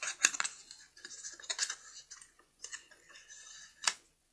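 Cardstock being handled and pressed flat along its folds on a desk: faint, irregular light taps and paper scrapes, with a slightly louder tap about four seconds in.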